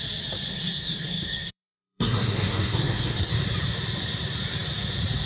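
Steady outdoor insect chorus, an even high buzz, over a low rumble. The sound cuts out completely for about half a second just before two seconds in, and comes back with the rumble louder.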